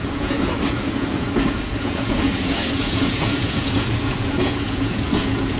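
Passenger train running: a steady rumble with a faint hum and a few sharp knocks, such as wheels crossing rail joints.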